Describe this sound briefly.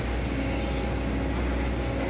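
Amphibious Hitachi Zaxis 130 excavator's diesel engine and hydraulics running steadily while digging, with a deep hum and a steady whine that dips briefly in pitch a few times.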